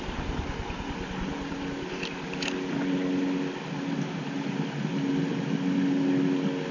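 A steady motor hum, with two short clicks about two and a half seconds in.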